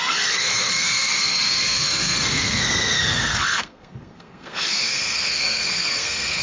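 Makita cordless drill running in two long runs, each spinning up to a steady whine as its bit works into a diamond-plate mount for a dredge foot pump. The first run winds down and stops about three and a half seconds in, and the second starts about a second later.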